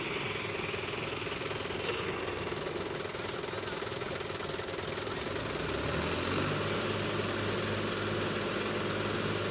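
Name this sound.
tractor engine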